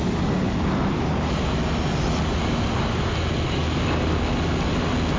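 Loud, steady wind rumble over an action camera's microphone while riding a mountain bike along the road.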